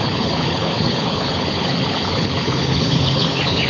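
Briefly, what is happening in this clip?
Diesel engine of a MAN coach bus idling at a standstill: a steady low running hum under outdoor street noise.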